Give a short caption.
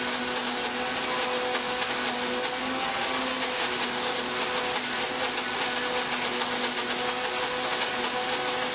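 Countertop blender blending frozen fruit and milk into a smoothie, with no ice added, while its tamper is pushed down into the jar.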